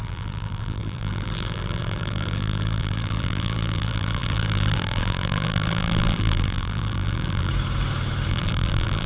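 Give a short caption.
Cruiser motorcycle engine pulling away from a stop and accelerating through the gears.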